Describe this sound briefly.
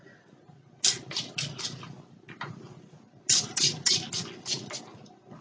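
Hand trigger spray bottle misting a water-and-aloe-vera-juice detangler onto the ends of hair, in quick runs of short hissing sprays.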